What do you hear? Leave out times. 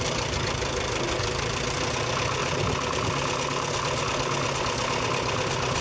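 1942 Fordson Model N's 4.4-litre four-cylinder petrol/TVO engine running steadily at low revs with an even firing beat while the tractor pulls a two-furrow trailed plough.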